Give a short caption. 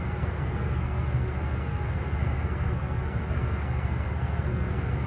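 A car ferry's engines droning steadily while under way, a low, even hum that does not change.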